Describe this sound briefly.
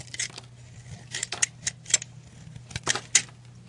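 Snap-off utility knife blade cutting into a hard bar of soap: crisp, crunchy scraping cuts in irregular clusters as slices and chips break away, over a faint steady low hum.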